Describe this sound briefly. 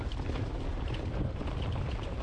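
Wind buffeting the microphone during a fast mountain-bike descent, with the tyres rolling over the dirt trail and the bike clattering over bumps.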